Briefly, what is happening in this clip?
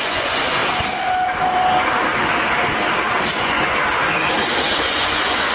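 Four-spindle CNC router running, its spindles spinning and a lowered spindle cutting into the board, giving a steady dense machine noise.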